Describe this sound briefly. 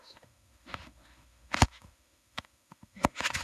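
Handling noise from a phone camera being moved about: a few sharp knocks.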